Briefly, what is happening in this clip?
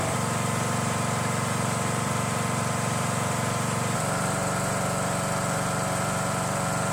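Craftsman lawn tractor's 17.5 HP OHV engine running steadily. Its speed steps up and down several times.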